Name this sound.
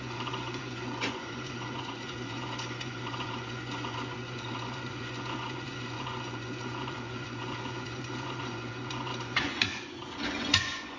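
drill press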